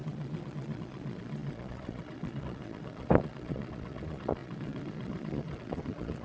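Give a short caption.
Small fishing boat's motor running at a steady low hum.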